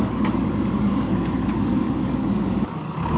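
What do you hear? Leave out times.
JCB 3DX backhoe loader's diesel engine running steadily under load while the backhoe digs.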